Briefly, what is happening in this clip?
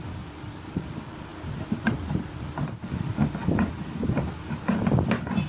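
Cricket bat being turned over and over on the bench as thread is wound onto its handle.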